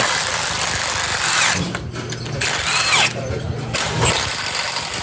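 Cordless impact wrench run in several short bursts on the bolts at the hub end of a Ford Explorer rear axle, its motor spinning up and down with brief pauses between runs.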